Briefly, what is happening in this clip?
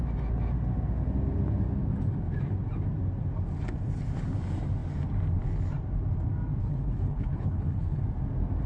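Motorcycle engine running with a steady low rumble of road and wind noise as it is ridden.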